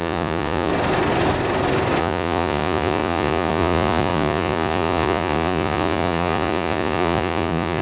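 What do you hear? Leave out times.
Fordson New Performance Super Major's four-cylinder diesel engine running steadily while the tractor ploughs, heard close up from the tractor.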